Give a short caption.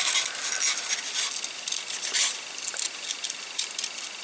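Small scissors snipping through patterned paper, fussy-cutting around a printed image: a run of faint, irregular snips.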